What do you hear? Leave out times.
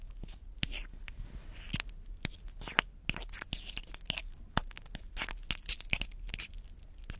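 Sticky, tacky crackling of clear petroleum-jelly lip balm in a metal tin as an applicator is dipped in and pulled out in stretching strands.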